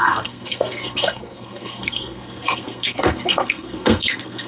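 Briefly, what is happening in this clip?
Mouth sounds of eating a sauce-dipped cheeseburger egg roll.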